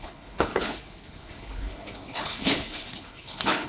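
Metal hand tools and sockets clinking in a steel tool-chest drawer: a couple of sharp clinks under a second in, a small cluster around two and a half seconds, and another just before the end, each with a short metallic ring.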